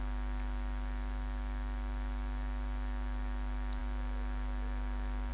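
Steady electrical mains hum in the recording, a low buzz with a stack of evenly spaced overtones that does not change.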